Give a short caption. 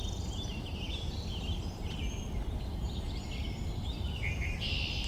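Wild songbirds chirping and trilling, many short calls overlapping, over a steady low outdoor rumble.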